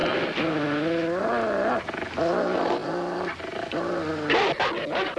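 Aggressive dog snarling and growling in a run of long, rising-and-falling snarls, with a few short, sharp barks near the end.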